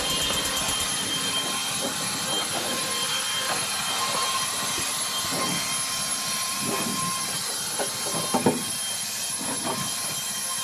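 Handheld electric blower running steadily, a rushing of air with a constant motor whine.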